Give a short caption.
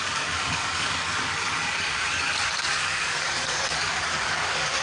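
Battery-powered Plarail toy trains running on plastic track: the steady whir of their small motors and gears with the wheels rattling over the track.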